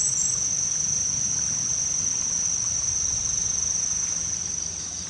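Insects trilling in one steady, unbroken high tone over a low, steady rumble, with a few brief higher chirps right at the start.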